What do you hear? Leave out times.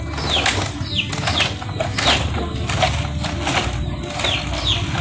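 Footsteps on a woven bamboo footbridge: irregular sharp clicks and creaks as the split-bamboo slats flex and knock under the walkers' weight, with short high squeaks that fall in pitch.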